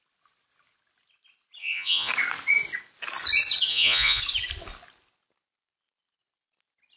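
Songbirds chirping in rapid, overlapping high notes for about three seconds, starting about one and a half seconds in with a brief break in the middle, then cutting off suddenly.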